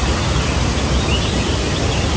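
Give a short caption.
Steady outdoor background noise with a low rumble, and a few faint, short bird chirps.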